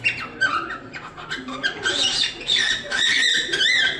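Cockatiel singing: short chirps and whistles, then about halfway through a louder warbling phrase of rising and falling whistled notes.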